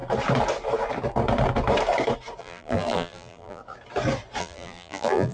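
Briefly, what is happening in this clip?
An action figure's cardboard-and-plastic box being pried and pulled open by hand.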